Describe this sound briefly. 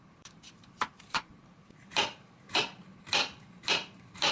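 Kitchen knife cutting a bitter melon on a wooden chopping board.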